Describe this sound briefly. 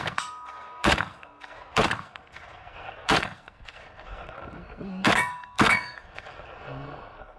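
HK G36C rifle (5.56×45mm) fired one shot at a time.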